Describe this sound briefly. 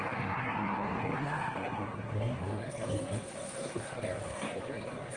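Amusement-park ride train running on its track through a tunnel.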